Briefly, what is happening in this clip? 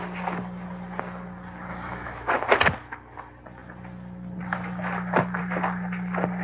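Sharp knocks and cracks at irregular intervals over noise that swells and fades in waves, with a steady low hum that drops out a few times.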